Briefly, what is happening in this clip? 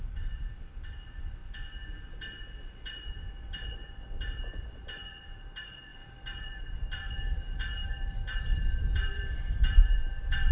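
A GO Transit Bombardier BiLevel passenger train pulls in and passes close by.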